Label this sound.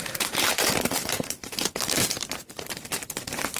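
booster pack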